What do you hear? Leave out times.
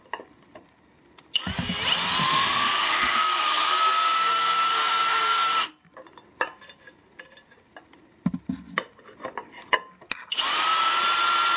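Kobalt 24V XTR cordless drill spinning a countersink against a freshly drilled hole in a stainless steel pot, taking off the burr.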